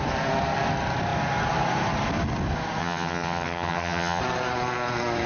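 A pack of vintage racing go-karts on the circuit: several small kart engines running at once, modified McCulloch MC-49 two-strokes mixed with flathead four-strokes. Their overlapping engine notes rise and fall as the karts accelerate and back off.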